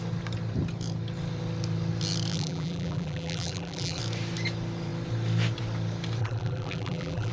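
Boat engine running steadily at low trolling speed, a constant low hum, with a few brief hissy splashes and clicks on top.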